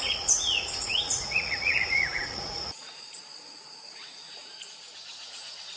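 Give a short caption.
Gray-headed tanager calling.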